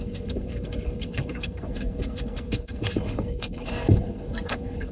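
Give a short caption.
Slime being played with by hand, giving runs of small crackling clicks and pops that come thick and fast.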